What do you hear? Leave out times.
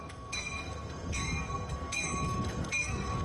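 Diesel locomotive passing close by.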